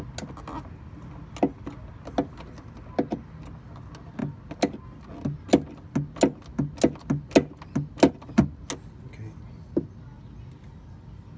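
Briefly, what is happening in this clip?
Hand ratchet with a 10 mm socket clicking in quick runs with short pauses, as small bolts are tightened.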